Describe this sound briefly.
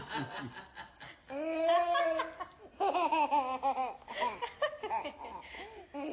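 A toddler and a woman laughing together in repeated bursts.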